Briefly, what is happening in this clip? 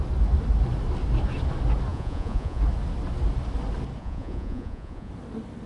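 Low, steady rumble of the thousand-foot lake freighter Mesabi Miner passing close by, mixed with wind buffeting the microphone.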